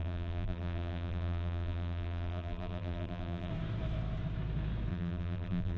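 Kioti RX7320 tractor's 73-horsepower diesel engine running steadily under load, pulling a box blade through compacted gravel, heard from inside the closed cab with the air-conditioning fan going.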